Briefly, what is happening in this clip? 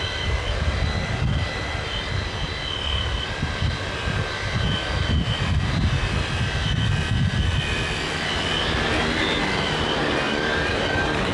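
Tricopter's three electric motors and propellers whining in flight, several tones wandering up and down in pitch as the throttle is worked.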